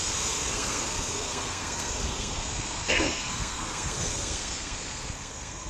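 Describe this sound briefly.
Wind buffeting the microphone over a steady low rumble of street traffic and the approaching CSX intermodal freight train.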